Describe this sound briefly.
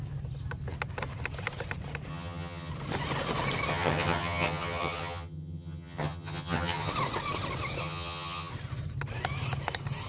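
Toy 4x4 RC rock crawler's electric motors and plastic gearboxes whining, the pitch rising and falling with the throttle and dropping out briefly a couple of times, with frequent clicks and clatters of its wheels and body against broken concrete and brick.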